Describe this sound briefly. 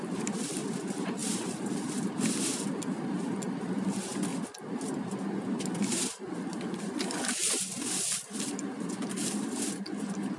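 Car engine and road noise heard inside the cabin.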